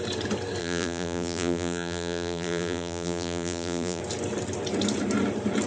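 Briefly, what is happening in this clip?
Kitchen faucet running in a steady stream into a stainless steel sink while hands are rubbed and rinsed under it, water splashing off the hands.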